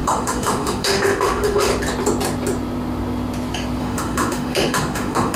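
A utensil clicking and tapping against the side of a mixing bowl as lumpy batter is beaten by hand, a few quick clicks a second. The clicks pause for a second or so in the middle, then start again.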